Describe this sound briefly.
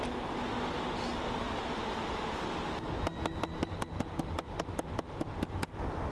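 Steady surf and wind noise.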